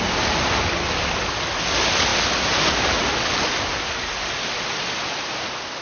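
Crashing waves: a rushing surf noise that swells about two seconds in and fades away toward the end.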